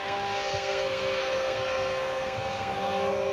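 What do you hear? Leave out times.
Engines of a twin-drive 84-inch Apache radio-controlled offshore powerboat running at speed across the water, a steady high engine note that wavers slightly in pitch.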